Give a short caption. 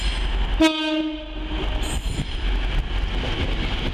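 Passenger train horns.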